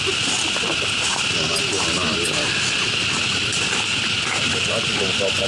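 Outdoor tree-canopy ambience: a steady high-pitched drone, scattered low chattering voices, and a few sharp clicks.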